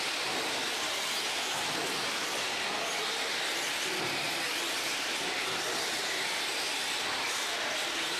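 Radio-controlled cars racing on an indoor dirt track: a steady, loud rushing whir of motors and tyres with no single engine note standing out.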